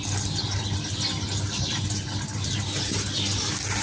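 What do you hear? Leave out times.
Steady noise of running water over a low, steady hum.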